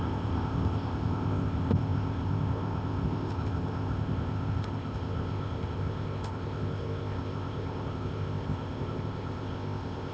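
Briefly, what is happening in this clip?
Osaka Metro New Tram, a rubber-tyred automated guideway train, running, heard from inside the front of the car as a steady low rumble.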